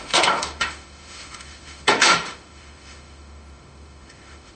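Small objects being rummaged and shifted inside a metal-lined wooden box. A short rustling scrape comes near the start, and a louder, sharp scraping knock comes about two seconds in as an item is lifted out.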